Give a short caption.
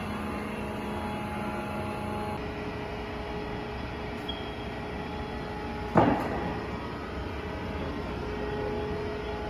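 Hydraulic core plug press running with a steady hum carrying several tones and small clicks.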